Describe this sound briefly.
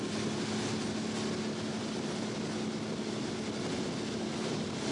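Motorboat engine running steadily at a constant pitch, mixed with wind and water noise.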